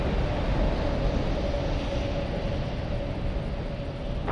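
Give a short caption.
Wind rushing over the microphone of a moving bicycle together with a steady low rumble of motor traffic on the bridge roadway alongside, with a few brief louder rushes.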